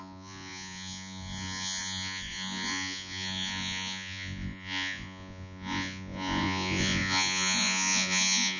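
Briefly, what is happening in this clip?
26cc two-stroke petrol engine of a 1:5 scale RC buggy revving up and down over and over as it is driven.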